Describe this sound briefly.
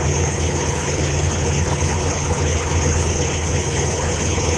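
Hawker Sea Fury T20's big radial piston engine and propeller running steadily in flight, heard from inside the cockpit as a loud, unbroken drone.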